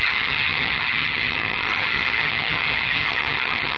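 Firework fountain burning with a steady hiss.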